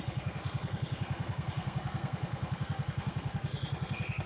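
Motorcycle engine idling steadily, a regular low pulse of about ten beats a second. A few short high chirps come in about three and a half seconds in.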